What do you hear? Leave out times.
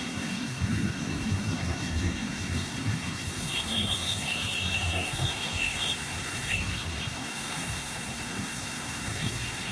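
Traffic on a wet road: motorcycles and other vehicles passing with engine sound and tyre hiss over a steady background hiss.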